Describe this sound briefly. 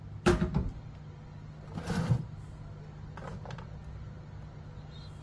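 Sharp clicks and knocks, several in quick pairs, as metal BGA reballing stencils and small tools are handled and set down on a repair bench, over a steady low hum.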